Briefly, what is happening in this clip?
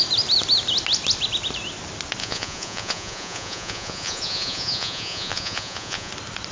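A small wood fire crackling with irregular sharp pops, while birds call and sing.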